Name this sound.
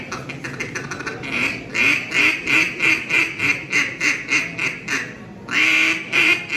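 duck call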